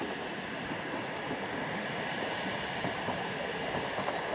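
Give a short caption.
Steady, dense mechanical noise full of small rattling clicks, like a train running on rails.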